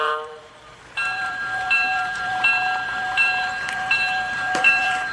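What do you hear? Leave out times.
Large-scale model diesel locomotive running along the track, its running noise growing as it approaches.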